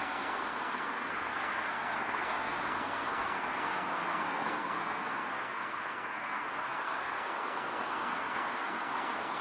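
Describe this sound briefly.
Road traffic passing on the street: a steady hiss of car tyres and engines that swells and eases as vehicles go by.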